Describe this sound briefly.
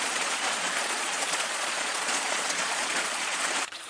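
Small woodland brook trickling and splashing over a little drop between stones: a steady rush of running water.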